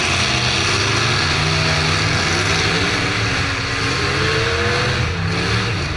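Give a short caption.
Demolition derby car engines running and revving, their pitch rising and falling repeatedly.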